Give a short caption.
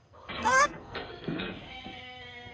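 Farmyard animal sounds.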